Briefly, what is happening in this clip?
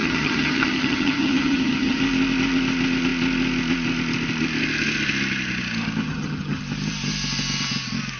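Snowmobile engine running.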